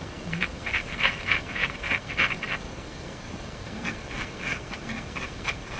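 Light scratching: a quick run of short rasps about half a second in, then fainter, sparser ones from about three and a half seconds in.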